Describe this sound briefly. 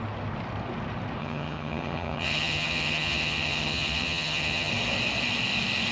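Road bike's rear freehub buzzing as the rider coasts.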